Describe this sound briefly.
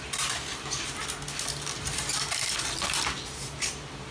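Handling noise of a diecast model tractor being pressed back into its plastic packaging tray: scattered clicks and knocks.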